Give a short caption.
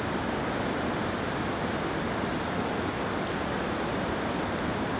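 Whitewater rushing steadily over granite boulders in a cascading mountain creek running high with snowmelt.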